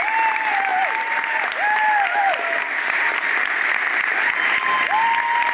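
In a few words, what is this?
audience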